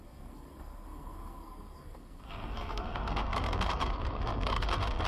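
Dashcam sound from inside a moving car: a low, steady cabin rumble, then, about two and a half seconds in, a sudden switch to louder road and engine noise with fast crackling on top.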